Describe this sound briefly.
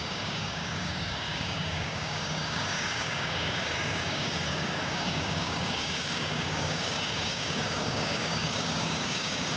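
Boeing 737-400 airliner's CFM56 jet engines running as it taxis: a loud, steady rumble with a thin high whine over it.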